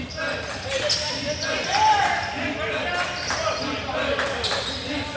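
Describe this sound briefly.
Basketball game in a gym: a ball bouncing on the hardwood under shouting player and crowd voices.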